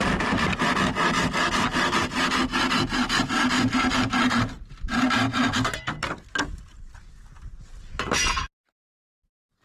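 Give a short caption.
Hand saw cutting through a wooden plank.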